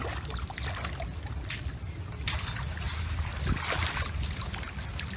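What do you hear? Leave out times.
Shallow muddy floodwater trickling and splashing as a woven bamboo basket is dipped and scooped through it, with a few short splashes over a steady low rumble.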